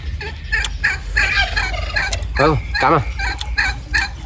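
Domestic fowl calling: a quick burbling run of short calls, then two louder calls falling in pitch about two and a half seconds in.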